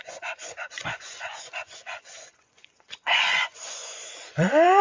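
Chewing and lip-smacking of people eating roasted chicken with their hands, in a quick regular rhythm of about five smacks a second. After a short pause comes a brief loud noisy burst, then near the end the loudest sound: a man's drawn-out vocal cry that rises in pitch and levels off.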